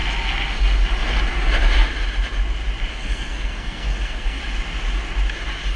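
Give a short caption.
Wind buffeting a GoPro's microphone with a low rumble, over the hiss and scrape of skis or a board sliding on packed snow down a groomed slope.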